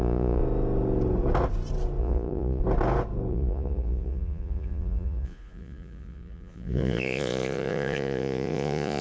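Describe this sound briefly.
Mercedes C63 AMG's 6.2-litre V8 heard through its exhaust, with the secondary cats and resonators removed, recorded by a mic in the trunk: it revs up and drops back repeatedly as the car accelerates and eases off, with a few sharp cracks.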